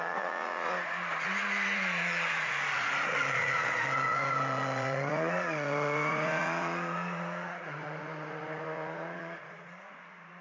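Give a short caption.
A rally car's engine approaching and passing, its pitch dropping and climbing again with several gear changes as it brakes into a hairpin and accelerates out.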